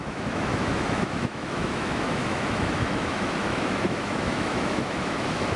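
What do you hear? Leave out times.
Ocean surf breaking on a sandy beach: a steady, loud rush of waves, with wind on the microphone adding a low rumble.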